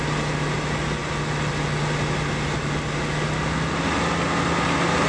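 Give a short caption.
Light aircraft's engine and propeller running steadily in flight, over an even hiss.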